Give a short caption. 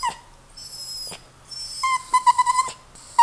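Italian greyhound whining.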